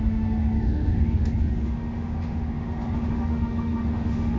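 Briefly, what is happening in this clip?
MAN ND323F double-decker bus under way: a steady low engine and road rumble.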